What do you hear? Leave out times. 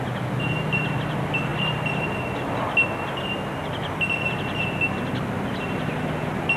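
Bell miners (bell birds) calling.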